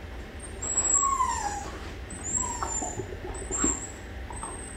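Puppy whining: a few short, high-pitched whines, the first and longest falling in pitch.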